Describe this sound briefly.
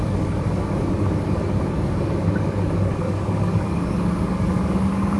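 Single-engine airplane's engine and propeller running steadily during the landing rollout, heard from inside the cockpit, with wind and rolling noise.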